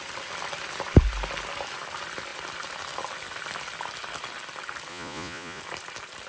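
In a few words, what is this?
frying oil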